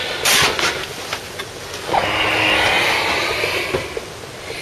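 Handling noise: a short sharp rustle about half a second in, then a soft rubbing hiss for about two seconds as the camera and a motorcycle cylinder barrel are handled.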